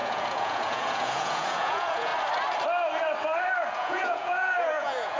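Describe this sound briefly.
Dense crowd noise of spectators talking and calling out, mixed with the engines of motorhomes running in a demolition derby arena, all at a steady loud level.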